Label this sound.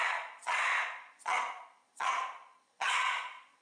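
dog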